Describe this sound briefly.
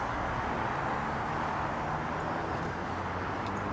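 Airbus A330-900neo's twin Rolls-Royce Trent 7000 turbofans at takeoff thrust: a steady jet roar as the airliner takes off and climbs out.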